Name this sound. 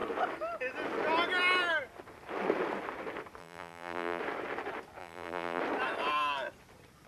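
golf cart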